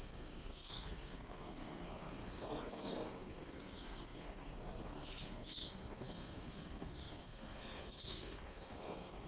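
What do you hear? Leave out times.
Crickets trilling as one continuous high-pitched sound.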